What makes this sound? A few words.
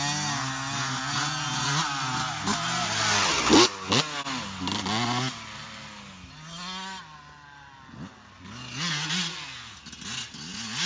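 dirt bike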